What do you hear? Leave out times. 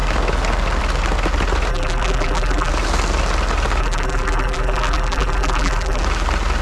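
Tractor engine running steadily while towing another tractor on a chain.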